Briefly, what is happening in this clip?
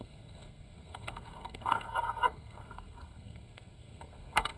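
Knocks, rattles and sharp clicks from a chopper motorcycle being handled and mounted by its rider, engine not yet running, over a steady low rumble.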